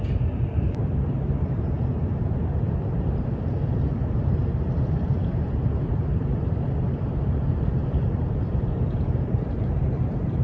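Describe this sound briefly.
Steady low rumble of city harbor background noise, with no distinct events.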